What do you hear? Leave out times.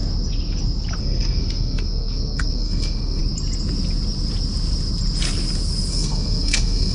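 Insects trilling in one steady, unbroken high tone, the constant drone of a late-season insect chorus, over a steady low rumble with a few faint clicks.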